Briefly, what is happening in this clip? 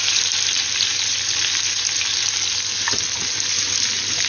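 Chicken liver pieces sizzling in oil in a frying pan as they sear, with a few light clicks as chopsticks turn them against the pan.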